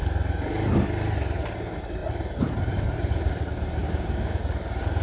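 Motorcycle engine running while riding along a small road: a steady low rumble, with a couple of brief knocks about one and two and a half seconds in.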